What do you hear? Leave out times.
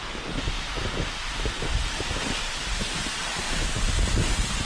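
Wind buffeting the microphone.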